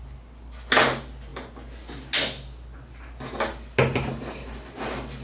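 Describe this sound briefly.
A steel vernier caliper handled against a wooden board on a cutting mat: about six short scrapes and light knocks as the slide is moved and the jaw is set and drawn along the wood, over a steady low hum.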